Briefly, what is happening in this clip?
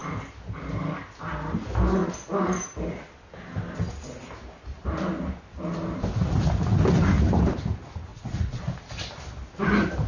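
Six-week-old Smooth Collie puppies play-growling and yapping in short bursts, many in quick succession, louder around a couple of moments.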